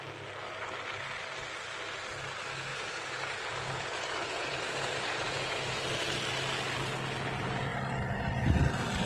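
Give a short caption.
A small hatchback car driving up a wet, slushy road and passing close by.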